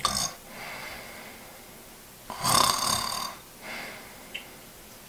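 A woman's mock snoring, made while she pretends to doze off: a short snore about a third of half a second in and a longer, louder one around two and a half seconds in.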